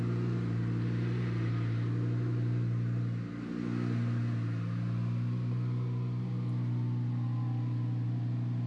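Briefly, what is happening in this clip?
Lamborghini Huracán Performante's 5.2-litre V10 idling steadily, just jump-started from a flat battery.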